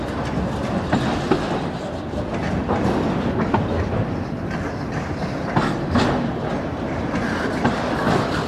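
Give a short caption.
Autorack freight cars rolling past close by: a steady rumble of steel wheels on rail, with irregular clacks and knocks as the wheels cross rail joints.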